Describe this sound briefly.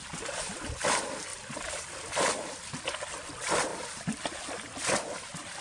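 Water being bailed by hand with a plastic container from a muddy ditch.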